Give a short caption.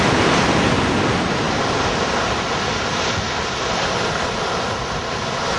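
Sea surf breaking on a beach.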